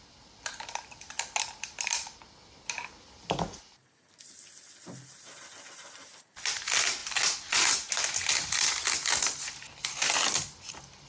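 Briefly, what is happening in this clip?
Light clicks, taps and rustles of craft supplies being handled: ink swatch cards slid in and out of a card box, plastic-handled ink blending tools clacking together in a glass jar, and a plastic stencil picked up. The clicks come in two busy clusters with a sparser stretch between them.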